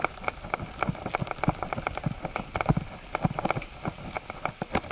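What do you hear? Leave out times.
Continuous rapid rattling and pattering from a camera strapped to a walking Siberian husky's harness, the mount jostled with every stride and paws stepping on a dirt forest path.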